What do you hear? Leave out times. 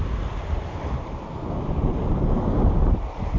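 Water rushing and splashing past the bow of a sailing yacht under way, with wind buffeting the microphone.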